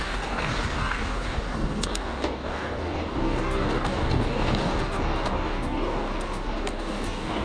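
Wind buffeting a helmet-mounted action camera's microphone while a mountain bike rolls over a rocky trail, with scattered sharp clicks and rattles from the bike.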